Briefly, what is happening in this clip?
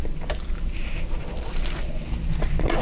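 Close-miked chewing of a soft bun filled with whipped cream and red bean paste, full of wet mouth sounds and many small, irregular crunches from the crunchy bits in the bean filling.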